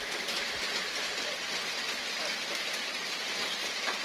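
Heavy rain falling steadily on corrugated metal roofing and foliage, a dense, even hiss.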